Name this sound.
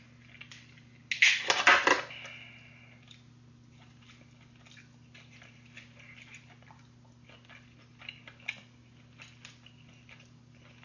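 chewing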